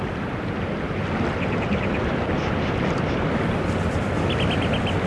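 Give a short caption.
Water of a shallow rocky stream rushing steadily over stones.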